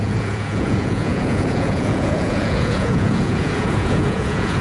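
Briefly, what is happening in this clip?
International Harvester 5288 tractor's six-cylinder diesel engine running steadily under load while pulling a six-bottom moldboard plow.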